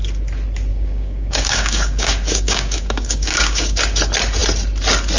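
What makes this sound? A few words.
plastic crinkling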